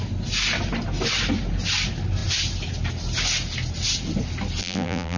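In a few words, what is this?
broom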